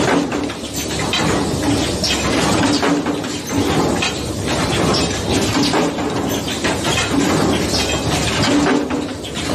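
Automatic steel-strip bending machine for spider skimmers, with its punch press and air cylinders, running its cycle: repeated metallic clanks and knocks a second or so apart, over a pitched machine hum that comes and goes.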